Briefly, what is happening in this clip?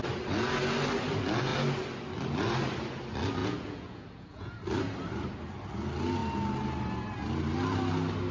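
Monster truck engines revving hard and falling off again and again on an arena dirt floor, with sharp knocks as the trucks bounce and tip over.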